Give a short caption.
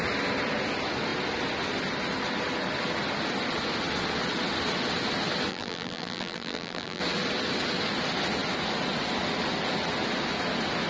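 Seed-cleaning machinery running on cumin seed: a 5XZC-7.5DS air-screen seed cleaner and a 5XZ-6 gravity separator, giving a steady rushing noise of fans, vibrating decks and flowing seed with a faint motor hum.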